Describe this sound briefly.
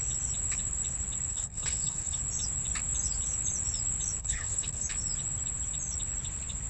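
A steady, high-pitched insect drone, with many quick, high, falling bird chirps scattered over it and a low rumble underneath.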